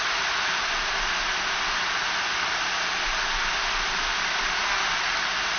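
Steady, even hiss of background noise, with a few faint, very high, short call notes about three and a half seconds in, which fit the quiet call of a male Narcissus flycatcher.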